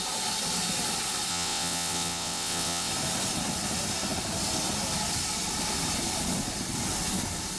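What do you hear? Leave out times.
Steam locomotive blowing off a steady hiss of steam.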